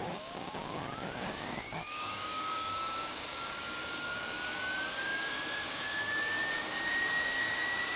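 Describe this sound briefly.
JetJoe 1400 model jet turbine engine running: a high whine over a steady rush.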